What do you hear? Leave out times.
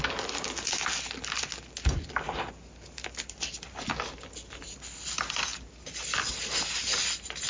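Blocks of Ader gym chalk (magnesium carbonate) being crushed and crumbled by hand: dry, irregular crunching with louder sharp snaps here and there as harder pieces break.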